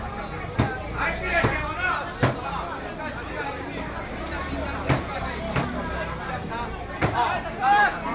Lane, Section, Sānhé Rd, New Taipei City - Traditional markets